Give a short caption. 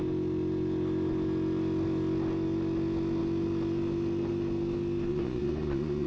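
Motorcycle engine pulling steadily in third gear up a slope, its pitch creeping slightly higher. The bike is a new engine breaking in, and it now manages this climb in third gear.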